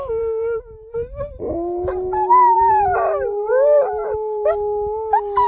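Two Alaskan malamutes howling together. After a short break about a second in, one holds a long, steady, lower howl while the other's higher howl wavers up and down over it.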